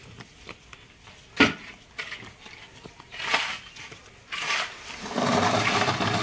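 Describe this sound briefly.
Steel concrete pans knocking and scraping with wet concrete: scattered sharp knocks and short scrapes.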